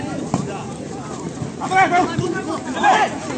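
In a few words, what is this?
volleyball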